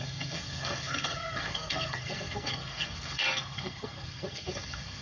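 Clatter of cooking in a wood-fired kitchen: scattered small knocks of utensils and pots, with one loud, sharp sound with a short ringing tail about three and a half seconds in.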